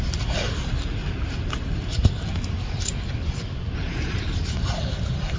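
PVC pipe-wrap tape being pulled off its roll and wound around a steel gas pipe: faint peeling and crinkling with a few sharp ticks, over a steady low rumble.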